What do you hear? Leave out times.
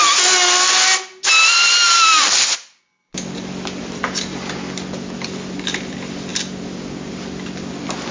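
Compressed-air blow gun hissing in three bursts, with a wavering whistle as the air is forced under a rubber handlebar grip to float it onto the bar.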